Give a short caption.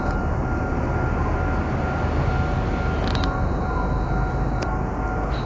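Railway platform ambience: a steady low rumble of train noise, carrying a faint steady hum and a few scattered sharp clicks.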